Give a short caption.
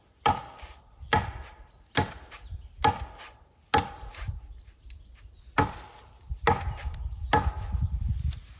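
Hatchet chopping into a wooden pole laid across a log. One blow comes first.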